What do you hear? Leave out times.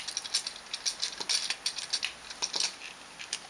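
Small Phillips screwdriver turning a screw into a plastic 3D-printer print head housing, with irregular light clicks and scrapes of metal tool on screw and plastic parts being handled.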